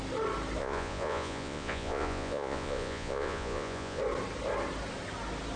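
A series of about nine faint, short vocal sounds, each about half a second long, coming at irregular intervals over a low background.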